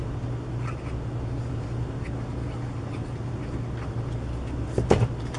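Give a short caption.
Hands working with paper scraps and a small squeeze bottle of glue on a tabletop: light taps and paper handling.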